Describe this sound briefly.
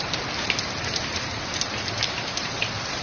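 Hard rain falling steadily: a dense hiss with many sharp drop ticks over it.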